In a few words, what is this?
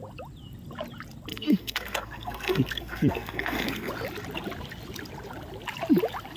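water splashing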